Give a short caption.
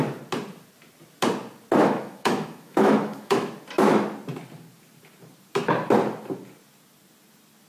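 A toddler banging with his hand against wooden furniture: about a dozen sharp knocks in three quick runs.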